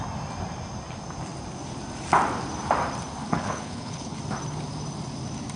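Distant gunshots from a shooting range: a handful of sharp reports between about two and five seconds in, the first the loudest, each trailing off in an echo. Insects keep up a steady high chirring throughout.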